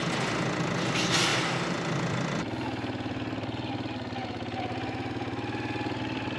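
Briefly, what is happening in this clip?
Tractor engine running steadily as the loader tractor carries a hay bale, heard from inside the cab, with a couple of brief rattles.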